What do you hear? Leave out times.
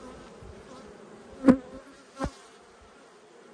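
Honeybees humming steadily around an open, well-populated Langstroth hive.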